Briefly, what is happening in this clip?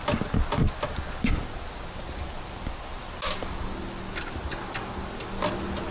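Phillips screwdriver backing small screws out of the pump block of a Corsair H100i AIO liquid cooler: scattered, irregular small clicks and ticks.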